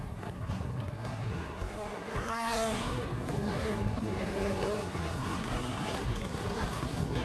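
Stunt motorcycle engine revving up about two seconds in and held at high revs, in a rider's tyre-smoking stunt run.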